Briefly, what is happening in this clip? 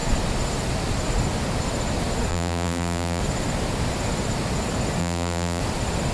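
Steady rush of a fast-flowing river over rocks.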